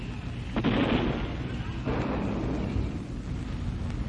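Gunfire and explosions from street fighting, recorded on an old film soundtrack: a sudden blast about a second in that dies away, a weaker one about two seconds in, over a steady low hum.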